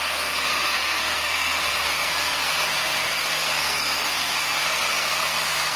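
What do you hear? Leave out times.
John Deere tractor's diesel engine running at a steady speed while it drives a New Holland BB940 large square baler that picks up and compacts curbside leaves, the baler's machinery running with it in one continuous, loud drone.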